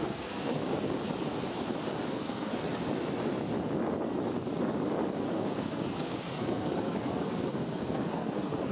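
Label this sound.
ocean surf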